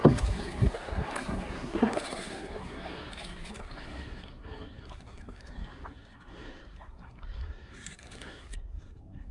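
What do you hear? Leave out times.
Kayak paddle strokes splashing, with water rushing and lapping along the hull of a sit-on-top kayak.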